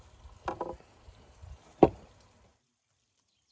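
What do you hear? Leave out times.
Glass compote bottles being handled and set down on a wooden table: rustling with two sharp knocks.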